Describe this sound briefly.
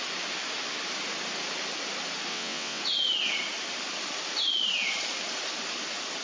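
Steady outdoor background hiss.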